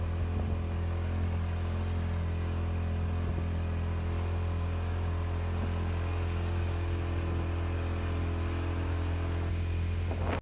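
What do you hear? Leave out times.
Vehicle engine running at a steady speed with a low, even hum, heard from aboard while driving.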